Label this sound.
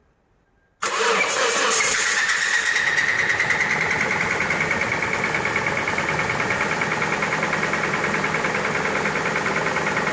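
car engine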